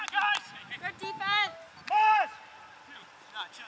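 Men shouting during an ultimate frisbee point: several short calls, one wavering, with the loudest shout about two seconds in. A few sharp clicks come right at the start.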